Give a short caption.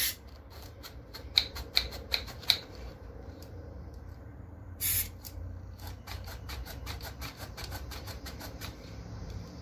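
Plastic brake mechanism on a pram's rear axle clicking as its spring-loaded locking pins are worked back and forth by hand, in several quick runs of sharp clicks.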